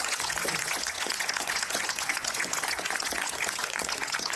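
An audience applauding, many hands clapping in a dense, steady patter.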